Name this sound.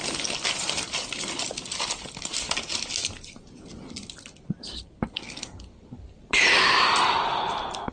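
jewelry handling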